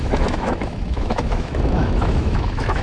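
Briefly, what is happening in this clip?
Wind buffeting the action camera's microphone as a mountain bike rolls over a rocky, rooty dirt trail, with frequent short clicks and knocks from the tyres and bike over the rough ground.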